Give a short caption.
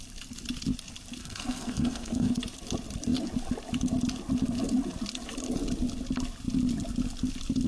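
Muffled underwater water noise picked up through a camera's underwater housing: a continuous low rumble with irregular surges.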